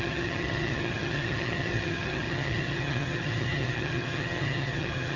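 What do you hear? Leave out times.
Industrial wire-plant machinery running steadily.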